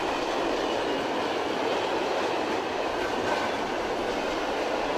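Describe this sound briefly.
Freight train of covered hopper wagons passing close by at speed.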